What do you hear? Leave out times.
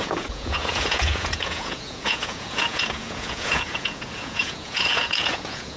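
Plastic wrapping and a fabric carry bag rustling as a folding camp cot is unpacked, with its metal frame poles clicking and clinking together.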